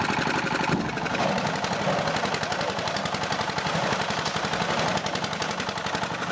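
Small stationary diesel engine running steadily with a rapid, even chugging, powering an ice crusher that feeds ice down a chute.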